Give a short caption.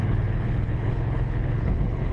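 Cruiser motorcycle engine running at riding speed, heard from on board with rushing wind noise, its pitch rising and falling with the throttle.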